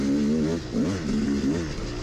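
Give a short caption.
Yamaha YZ250 two-stroke dirt bike engine ridden hard.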